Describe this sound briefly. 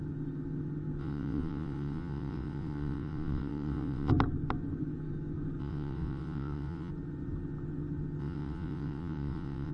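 Steady low rumble with a constant hum inside the cabin of an Airbus A320 airliner.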